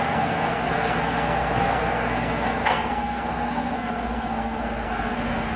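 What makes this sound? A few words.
shop machine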